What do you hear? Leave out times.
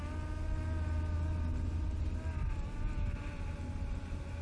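DJI Phantom 3 Professional quadcopter's propellers and motors buzzing in flight, a steady whine whose pitch wavers slightly as the motors change speed. A low wind rumble on the microphone sits underneath.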